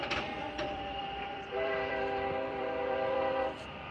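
A BNSF freight locomotive's air horn sounds one blast of about two seconds, several steady notes together in a chord, starting nearly two seconds in and cutting off shortly before the end.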